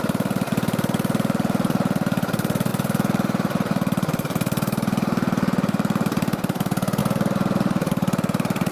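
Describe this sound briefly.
Riding lawn tractor engine running steadily as the tractor is driven over muddy ground and grass.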